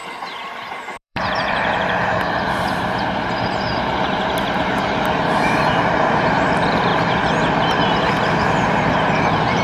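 Diesel locomotive of a freight train approaching along the line, its engine running steadily and growing a little louder, with birds chirping. The engine sound begins after a brief gap about a second in.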